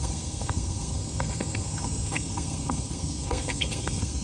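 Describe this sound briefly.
Tennis balls struck by rackets and bouncing on a hard court.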